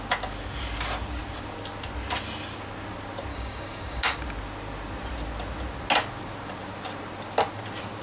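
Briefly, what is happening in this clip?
Scattered sharp clicks and taps of a screwdriver and hard plastic parts as the Xbox One's cooling fan is worked loose.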